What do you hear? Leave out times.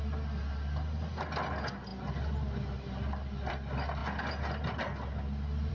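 Heavy diesel engines of a Kobelco excavator and a dump truck running steadily, with scattered clatters and knocks of soil and rock as the excavator bucket digs.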